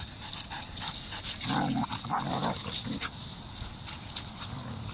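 A German Shepherd and a small dog play-fighting, with a short burst of dog vocal noise about two seconds in.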